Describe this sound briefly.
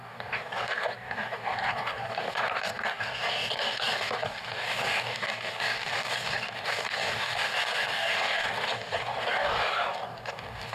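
Bubble wrap and a clear plastic bag crinkling and rustling as they are handled and pulled off a set of metal camera extension tubes, with many small crackles.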